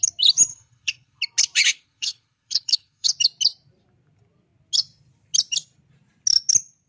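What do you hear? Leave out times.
Long-tailed shrike (cendet) singing in full voice: runs of rapid, tightly packed chattering notes, broken in between by slower, separate whistled notes that slide up and down in pitch.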